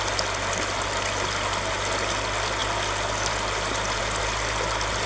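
Steady rushing of river water, with a low steady hum underneath.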